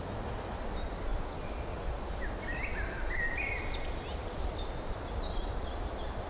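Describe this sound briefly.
Forest birdsong.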